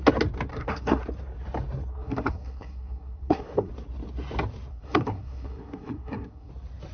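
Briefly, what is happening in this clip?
Twin-core cable being pulled through a hole in a plastic trim panel: irregular rustling, scraping and light knocks of the cable against the plastic, over a steady low hum.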